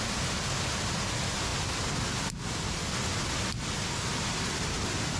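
A 40 m waterfall rushing steadily close by, a dense, even wash of falling-water noise. It dips out briefly twice around the middle, and just before the end turns duller as the high hiss falls away.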